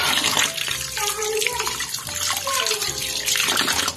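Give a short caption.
Water pouring and splashing into a stainless steel bowl of raw rice as the rice is washed.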